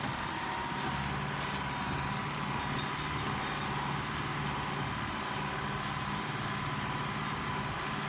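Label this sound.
tractor engine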